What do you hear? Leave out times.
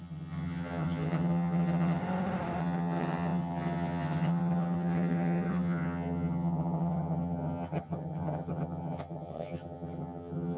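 World Rally Car engines at full effort on gravel stages.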